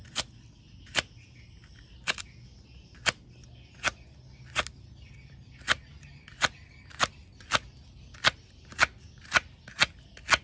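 Kitchen knife chopping through a pekaa (Oroxylum indicum) pod onto a wooden chopping board. Each cut ends in a sharp knock on the board, about one a second at first and quickening to nearly two a second near the end.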